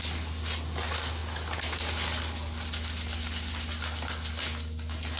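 Dry black groundbait pouring out of a plastic bag into a plastic bucket: a faint soft hiss with a few light rustles and crinkles of the bag, over a steady low hum.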